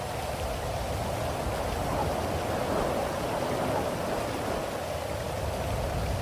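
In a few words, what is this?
rain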